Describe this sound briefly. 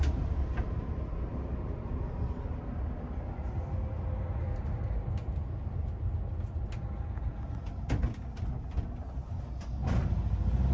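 Classic Volkswagen Bus's air-cooled flat-four engine running under way, heard from inside the rear cabin along with road noise.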